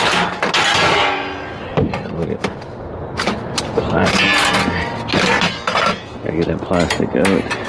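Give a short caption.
Long lengths of extruded 6063 aluminum clattering and clanking against each other and the cargo floor as they are shoved and arranged in an SUV's cargo area, in repeated bursts of rattling with brief metallic ringing.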